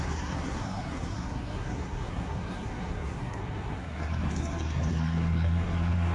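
Street ambience: a steady low hum of vehicle engines that grows louder about halfway through, with a bird's quick descending run of short high notes at the start and again about halfway.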